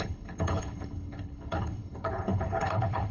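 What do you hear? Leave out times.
Steel double flaring tool being taken apart by hand: the forcing-screw yoke is loosened and lifted off the clamp bar, giving irregular metallic clicks, rattles and scrapes.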